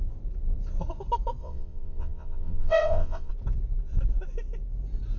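Steady low road and engine rumble heard from inside a moving vehicle. About a second in there is a quick run of short high chirps, and about three seconds in a single short car-horn honk is the loudest sound.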